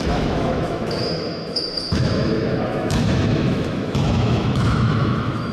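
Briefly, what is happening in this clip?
Basketball bouncing repeatedly on a gym floor during play, with short high squeaks of sneakers on the court, all ringing in a large reverberant hall.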